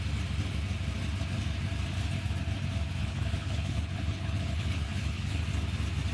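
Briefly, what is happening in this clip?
Box-body Chevrolet's V8 idling with a loud, steady low rumble, holding at one speed without revving.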